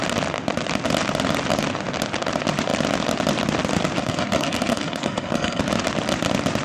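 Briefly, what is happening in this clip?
Fireworks grand-finale barrage: a continuous, rapid crackle of many shells bursting and banging on top of one another.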